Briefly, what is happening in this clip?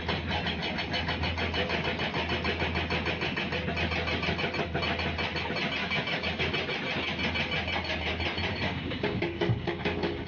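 Heavy diesel engines running steadily with an even, rapid chug: a Komatsu PC210 hydraulic excavator working at rock, with a dump truck idling beside it.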